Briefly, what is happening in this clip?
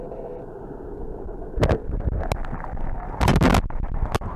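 Water noise picked up by an underwater camera.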